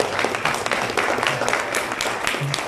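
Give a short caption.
Audience applauding.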